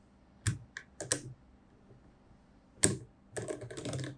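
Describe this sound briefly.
Small neodymium magnet balls clicking and snapping together as strips of them are pressed onto a magnetic-ball structure: sharp, irregular clicks.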